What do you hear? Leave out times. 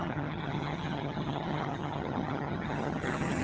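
Rough surf breaking and washing up a sand beach: a steady, loud roar of waves, with hissing surges several times as crests break and wash in.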